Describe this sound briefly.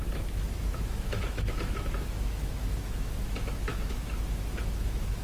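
Computer keyboard keys clicking as commands are typed, in three short bursts of keystrokes over a steady low hum.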